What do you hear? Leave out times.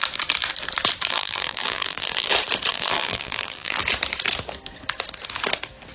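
Foil wrapper of a Topps baseball card pack being torn open and crinkled by hand.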